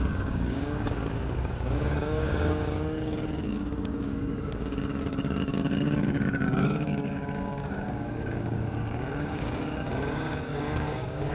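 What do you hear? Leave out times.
Several snowmobile engines running at once.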